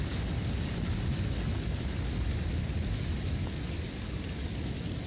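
Steady low rumble of wind and rushing water as a flooded river breaches through its sand bar to the sea, with wind buffeting the microphone.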